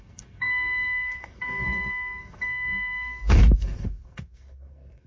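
Push-button start pressed with two clicks, then three steady beeps from the dash, each just under a second long. About three seconds in, the Infiniti Q60's 3.0-litre twin-turbo V6 cranks and fires in a short loud burst, then drops back to a low rumble.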